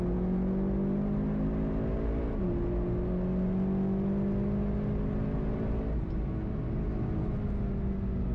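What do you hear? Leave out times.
VW Golf 7.5 GTI TCR's turbocharged 2.0-litre four-cylinder engine at speed, its pitch falling as the car brakes down for a slow corner.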